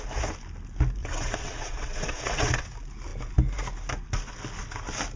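A padded kraft-paper mailer and paper crinkling and rustling as it is handled and its contents are pulled out, with a few light knocks.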